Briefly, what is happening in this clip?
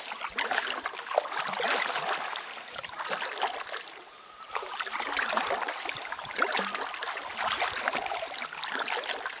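Kayak paddle strokes: the blades dip and splash into calm water.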